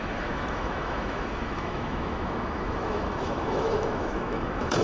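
Nissan Skyline GC110's 2-litre inline-six idling steadily, then near the end the heavy hood is slammed shut with one loud bang.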